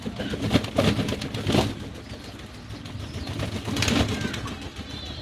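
Domestic pigeons cooing, with loud bursts of wing flapping about a half, one and a half and three and a half seconds in as pigeons scuffle and wing-slap in a fight.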